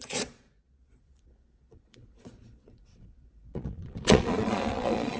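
A short rip of clear packing tape being peeled off the air fryer's side right at the start. After a pause, the Insignia air fryer's basket drawer is pulled out from about four seconds in: a sustained sliding scrape.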